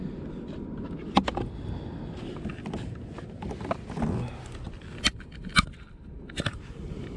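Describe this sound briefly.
Knocks, clicks and scrapes of a flounder being handled on a plastic measuring board in a kayak.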